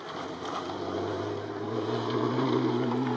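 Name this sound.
car engine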